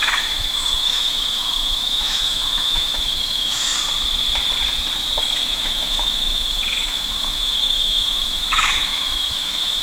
Soundscapes > Nature
Afternoon Woods in October - Midwest US (loop)
Sat out in the middle of a nature preserve in northern Indiana with my Clippy EM272 stereo mics plugged into a Tascam X6. You can hear cars and a train in the distance at times but I did some light processing to remove most of it. Loops seamlessly. The leaves are just starting to change colors and fall down when the wind picks up. You can hear chipmunks chirping, squirrels bickering, woodpeckers slowly bonking at the trees, and other birds singing at times all while the crickets and katydids provide a constant ambience.
ambiance, ambience, ambient, autumn, bickering, birds, call, chipmunk, chipmunks, clippy, clippys, crickets, em272, fall, field-recording, forest, katydids, leaves, loop, nature, peck, portacapture, squirrels, tascam, trees, wind, woodpecker, woodpeckers, woods, x6